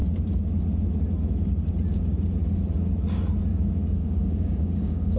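Ferrari 250 GT Drogo's V12 engine idling steadily, heard from inside the cabin as a low, even rumble.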